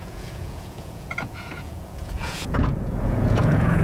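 Clicks and a thud from an SUV's door being opened and shut, the thud a little under three seconds in. A steady low hum rises in near the end.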